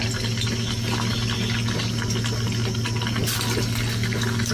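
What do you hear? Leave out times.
Paneer cubes frying in hot mustard oil in a kadai over a low flame.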